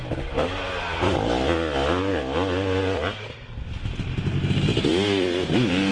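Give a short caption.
Sidecarcross outfit's motocross engine revving hard, its pitch climbing and falling over and over as the throttle is opened and closed through corners and gear changes, with a few short drops in level.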